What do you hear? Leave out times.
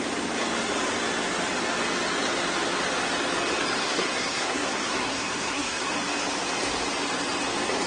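Several robot vacuum cleaners running together on a tile floor, giving a steady whirring hiss from their suction fans and spinning brushes as they pick up confetti.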